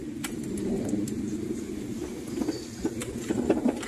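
Chevrolet car's engine and road noise from inside the cabin while driving slowly: a steady low rumble and hum, with a few faint clicks.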